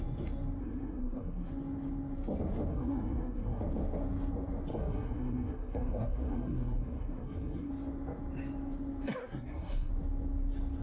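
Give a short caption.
Passenger train running, heard from inside the carriage: a steady low rumble with a constant hum, and scattered clicks and knocks from the wheels and running gear.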